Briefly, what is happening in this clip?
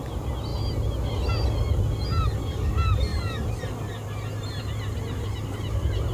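Many birds calling at once.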